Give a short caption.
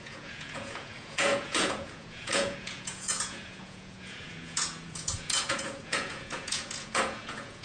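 Dog eating from a stainless steel bowl: irregular metallic clinks and knocks of the bowl as it licks and chews, coming in clusters.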